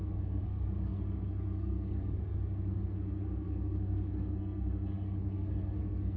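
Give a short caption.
Suzuki Jimny's engine humming at a steady pitch with tyre and road noise, heard from inside the cabin while cruising at constant speed.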